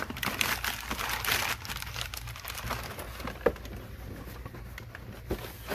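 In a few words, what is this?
packing paper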